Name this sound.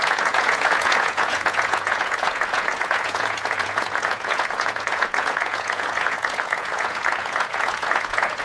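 applause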